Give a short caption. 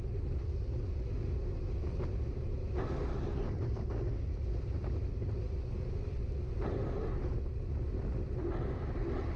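Loud, steady rumble of a moving bike ride, road and wind noise on the microphone, with scattered short knocks and rattles throughout.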